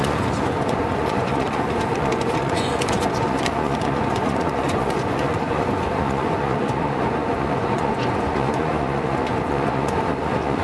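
Steady cabin noise of an Airbus A320 airliner in cruise: an even rush of airflow and engine hum, with a faint steady whine on top.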